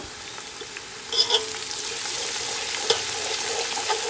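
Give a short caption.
Chopped onions sizzling in hot oil in a stainless steel pot, a steady frying hiss. A spoon scrapes and stirs through them in spells, with quieter stretches of plain sizzling between.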